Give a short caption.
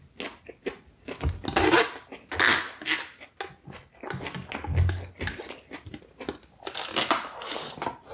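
Eating sounds: chewing a mouthful of shawarma platter while a white plastic fork scrapes and clicks irregularly against a black plastic takeout tray, shovelling up the last of the food.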